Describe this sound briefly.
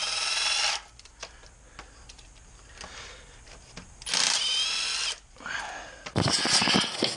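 Cordless Milwaukee 3/8-inch impact wrench spinning out valve cover bolts on a Ford 5.4 3V engine: a brief blip.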